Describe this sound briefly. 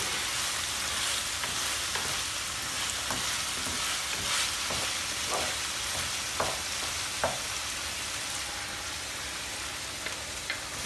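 Diced chicken breast frying in a pan with a steady sizzle, stirred with a wooden spoon that scrapes and taps against the pan.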